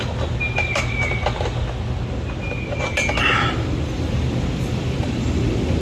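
Sharp metallic clicks, twice, from mast bracket hardware being tightened by hand. Each comes with a thin, high, steady whistle-like tone about a second long, over a steady low rumble.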